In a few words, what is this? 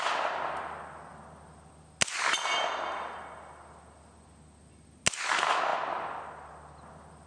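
gunshot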